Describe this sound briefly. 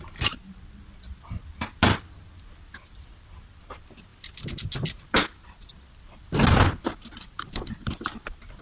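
Ratchet wrench clicking in short rapid bursts, with metal tools and parts knocking and clanking sharply against each other and the workbench as the turbocharger is unbolted.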